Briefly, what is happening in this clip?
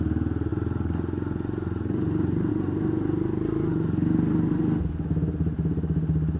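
Motorcycle engine running while the bike rides along, heard close up from a mount on the bike. Its note dips and picks up again a few times as the throttle is eased and opened.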